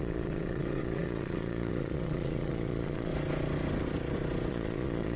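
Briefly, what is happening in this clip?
Motorcycle engine running at a steady pace while riding, its even engine note over a constant low rumble of wind and road.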